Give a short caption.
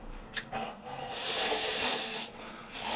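A person slurping from a bowl held to the mouth.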